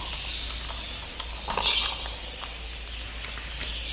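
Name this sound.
parrot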